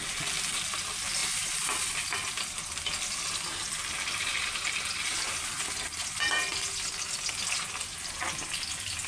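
Paneer cubes sizzling steadily in hot mustard oil in a wok, with a few sharp clicks of a plastic spoon against the pan as the pieces are lifted out.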